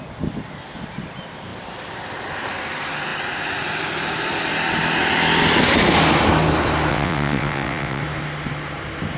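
A passing vehicle's engine noise swells to a peak about six seconds in, with a steady low hum, then fades away.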